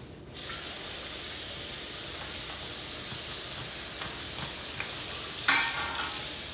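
A kitchen faucet is turned on about half a second in and water runs steadily into the sink as a bowl is rinsed out. A single knock comes about five and a half seconds in.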